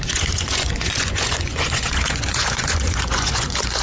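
Packaging crinkling and crackling by hand as a small brass pressure relief valve is unwrapped, with a sharper crackle near the end.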